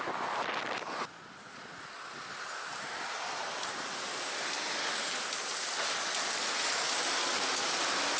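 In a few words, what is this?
truck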